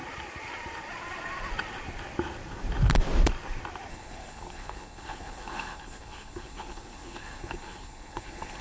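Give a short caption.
Wind rushing and buffeting over an action camera's microphone in paraglider flight.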